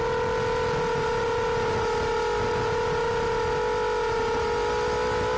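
A hexacopter's six MN1806 2300kV brushless motors and propellers in flight, a loud steady whine over a rough low rumble, the pitch rising slightly near the end as the throttle comes up.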